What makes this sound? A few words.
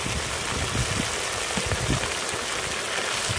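frying meat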